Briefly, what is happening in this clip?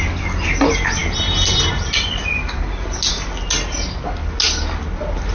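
Close-up eating sounds: chewing and lip smacks, heard as scattered short sharp clicks over a steady low hum, with faint bird chirps in the background.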